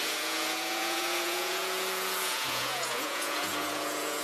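Heavy diesel haulage trucks driving past, their engines running loud and steady. The engine pitch dips and climbs again about three seconds in.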